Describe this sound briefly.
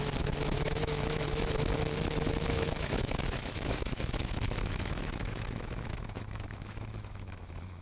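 Off-road race vehicle's engine heard from inside the cab, its pitch rising and falling repeatedly as the driver accelerates and lifts around the course.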